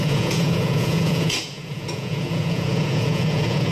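Chowmein being stir-fried in a steel wok on a gas stove: steady frying and burner noise, with a few sharp clanks of the utensil against the wok, the loudest about one and a half seconds in.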